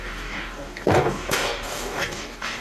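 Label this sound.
knock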